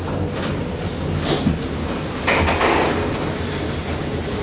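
KONE hydraulic elevator running, a steady low hum with scattered knocks and clatter, louder from about two and a half seconds in.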